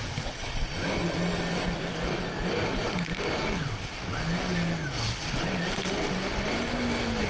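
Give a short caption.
Jet ski engine running at speed, its pitch wavering up and down as the hull rides over the chop, under a constant rush of water spray and wind. A few sharp knocks.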